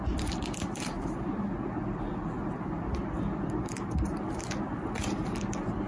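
Photocards in clear plastic sleeves and a paper card sleeve being handled by hand: scattered light crinkles, taps and clicks of plastic and card.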